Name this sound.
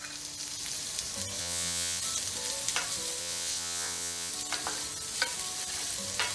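frying onions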